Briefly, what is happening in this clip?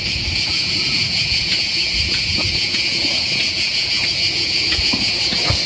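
Steady, high-pitched chorus of insects chirring without a break.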